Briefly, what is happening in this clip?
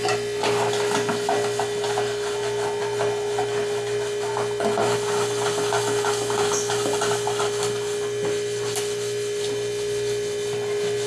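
Plastic food containers and their snap-on lids knocking and clacking against a kitchen counter as they are handled: several sharp clacks, mostly in pairs. A steady high hum runs underneath.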